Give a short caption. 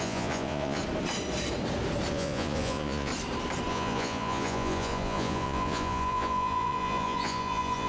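A train of Budd R32 subway cars running on elevated steel track, with dense rumbling and clicks of wheels over rail joints. Wheels squeal on the curve, one steady pitch for much of the first two-thirds.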